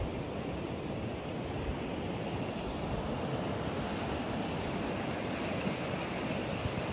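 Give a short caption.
Fast glacial meltwater river rushing over gravel, a steady wash of water noise.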